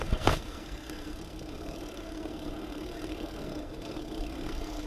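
A Specialized Camber Comp 650b mountain bike rolling along a dirt trail with a steady hum. A couple of sharp knocks come in the first half second as a hand bumps the GoPro.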